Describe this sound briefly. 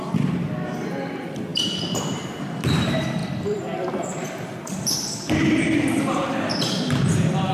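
Basketball bouncing on a hardwood gym floor in a few separate bounces, echoing in a large gym.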